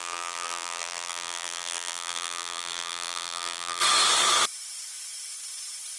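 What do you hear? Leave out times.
ES Industry DC1006 dry core drill running at high speed, its 65 mm diamond dry core bit grinding into a concrete curb stone.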